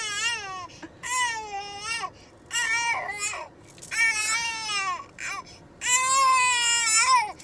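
A baby crying hard: a string of about six long wails, each a second or so, with short catches of breath between them.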